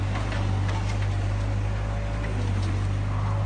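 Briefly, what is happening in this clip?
Skid-steer loader engine running steadily, with occasional knocks and scrapes as its pallet forks pry up broken concrete sidewalk and dirt.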